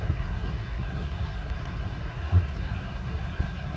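Steady low rumble heard inside a semi truck's cab while the truck is being washed, with a single thump about two and a half seconds in.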